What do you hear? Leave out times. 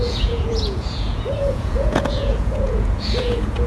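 Birds calling.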